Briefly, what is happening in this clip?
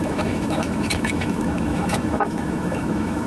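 Hand tools, a razor blade and a pick, scraping old gasket sealant off a metal transmission shifter housing.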